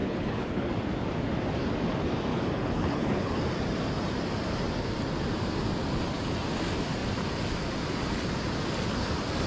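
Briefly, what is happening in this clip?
Surf washing onto the beach, heard as a steady rushing noise with wind buffeting the microphone.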